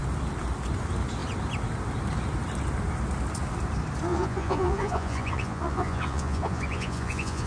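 Hens clucking softly as they feed, a run of clucks gathered around the middle, with a few short high peeps scattered through, over a steady low rumble.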